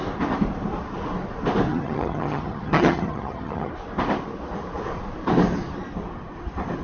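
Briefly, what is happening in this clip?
Nankai 2300 series electric train running, heard from inside the car.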